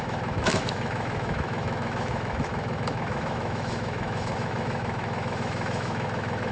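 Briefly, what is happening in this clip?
Compact tractor engine idling steadily, with a few sharp knocks of wood being handled.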